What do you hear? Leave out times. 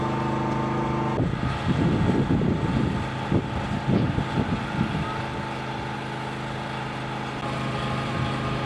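An engine running steadily with a droning hum.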